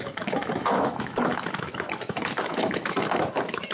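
Paintball markers firing during a game: a dense, irregular crackle of short pops, several a second, with a couple of louder shots about a second in.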